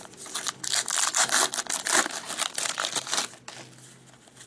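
Foil wrapper of a trading-card pack being torn open and crinkled by hand: a dense, crackly rustle for about three seconds from about half a second in, then quieter handling of the cards.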